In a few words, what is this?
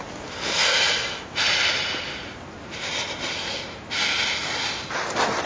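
breathing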